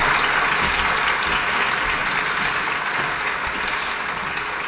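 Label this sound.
applause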